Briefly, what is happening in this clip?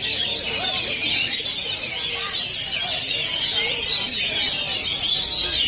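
A dense chorus of many caged oriental magpie-robins (kacer) singing against one another at once: overlapping quick whistles and chirps that never pause.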